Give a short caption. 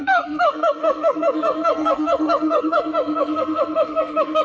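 Siamang calling: a loud run of short falling whoops over a steady low hum.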